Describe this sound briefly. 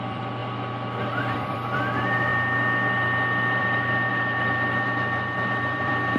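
Microkinetics 1236 CNC lathe running, with a steady machine hum and whine.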